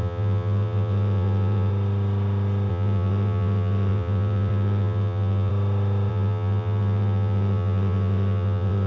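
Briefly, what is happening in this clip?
Rebuilt Canadian General Electric single-phase motor.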